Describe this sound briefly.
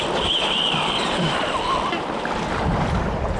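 Steady rush of wind on the microphone and moving sea water.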